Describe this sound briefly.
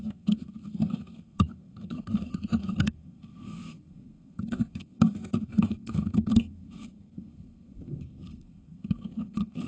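Metal dental hook scraping and picking crushed meringue out of a Blue Yeti microphone's metal grille, right on the microphone: a dense, irregular run of small scratches, ticks and crunches.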